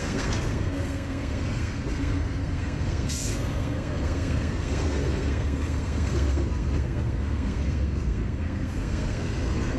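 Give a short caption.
Double-stack intermodal freight train's well cars rolling past close by: a steady, loud rumble and clatter of steel wheels on the rail, with a few brief high-pitched sounds along the way.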